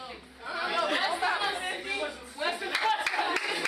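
Speech: a man talking in a room, with other voices around him.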